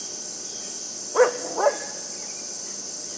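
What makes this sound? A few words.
dog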